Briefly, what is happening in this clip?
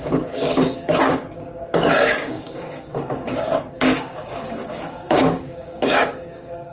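Steel spoon scraping and knocking against a metal frying pan while stirring thick masala gravy.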